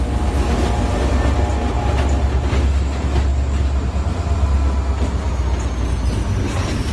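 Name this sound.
train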